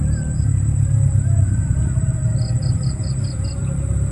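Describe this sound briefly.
Insects droning steadily at a high pitch.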